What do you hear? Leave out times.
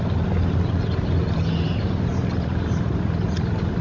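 Steady low outdoor hum, like a motor or traffic in the background.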